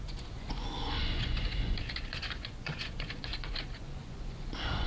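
Typing on a computer keyboard: a quick run of key clicks from about a second in until about four seconds, over a steady low hum.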